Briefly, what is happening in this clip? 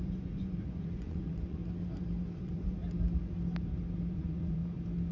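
Cabin noise inside a Ryanair Boeing 737 taxiing after landing: the steady low hum and rumble of the idling jet engines and cabin air systems. A few faint clicks and rattles sound over it.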